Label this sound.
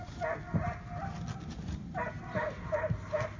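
animal call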